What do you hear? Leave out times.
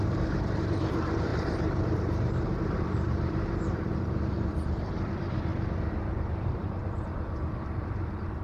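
GE ES44AC diesel-electric locomotives shoving at the rear of a loaded coal train: the engines run steadily under load and slowly fade as they move away.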